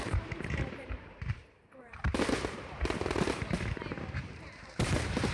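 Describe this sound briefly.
Aerial fireworks going off in quick succession.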